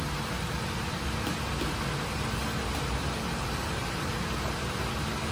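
Steady low rumble of bakery machinery running, with a faint steady hum over it.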